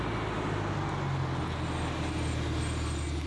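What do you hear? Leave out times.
A pickup truck's engine running as it drives across the pavement and pulls up close, with a steady low hum and tyre noise.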